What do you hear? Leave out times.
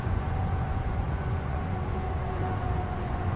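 DAF truck driving at road speed, heard from inside the cab: a steady diesel engine drone with tyre and road noise, and a thin tone that slowly drifts up and down in pitch.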